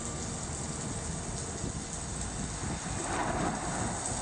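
Steady rain with a rumble of thunder, swelling about three seconds in.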